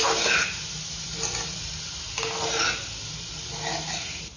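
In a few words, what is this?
stirring pan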